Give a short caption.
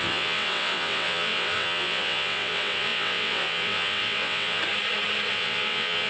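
Vitamer 500 ml portable blender running steadily, blending mango chunks and milk into a smooth shake. Its motor hum is steady and continuous.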